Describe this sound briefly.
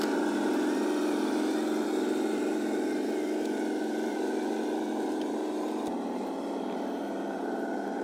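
Radio-controlled scale Scania 8x8 truck driving under load, its drive making a steady motor hum.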